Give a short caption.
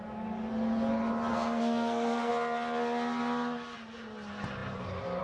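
MG Metro 6R4 rally car's V6 engine running hard at high revs.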